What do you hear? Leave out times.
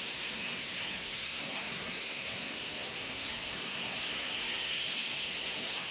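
Robot-mounted fiber laser cutting head cutting sheet metal: a steady hiss of assist gas jetting through the nozzle, over a faint low hum.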